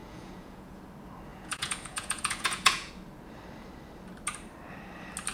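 Typing on a computer keyboard: quiet at first, then a quick run of keystrokes about one and a half seconds in, a single keystroke a little later, and a few more near the end.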